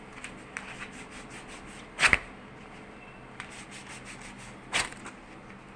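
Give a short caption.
Soft rubbing and rustling of hands and a waxing strip on a wax-coated forearm, with three short, sharp rustles.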